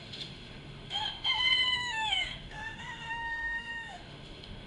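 A rooster crowing once, starting about a second in: a first phrase that drops in pitch at its end, a brief break, then a long held final note.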